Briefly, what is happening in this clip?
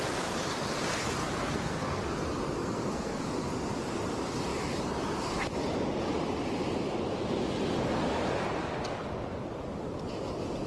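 Ocean surf breaking and washing up the beach in a steady rush that swells louder a few times as waves come in, with wind rumbling on the microphone.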